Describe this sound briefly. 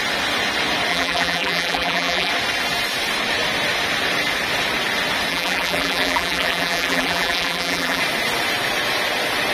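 Band sawmill running, its vertical band saw blade cutting lengthwise through a teak log: a steady, even hiss of blade and motor.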